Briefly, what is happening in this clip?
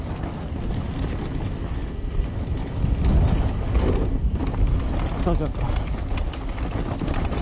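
Mountain bike riding fast down a loose dirt trail, heard from a handlebar or helmet camera: dense rushing noise of wind on the microphone, tyres on gravel and the bike rattling over bumps.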